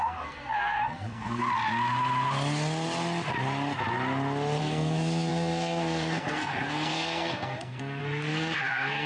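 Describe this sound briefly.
Nissan 240SX (S13) with a turbocharged KA24E four-cylinder drifting, the engine revving up and falling off again and again over the squeal and hiss of sliding tyres.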